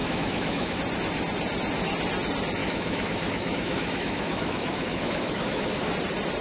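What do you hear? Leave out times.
Richpeace multi-needle shuttle quilting machine running at speed: a loud, steady mechanical clatter from its needle bar stitching, with a steady high hiss over it.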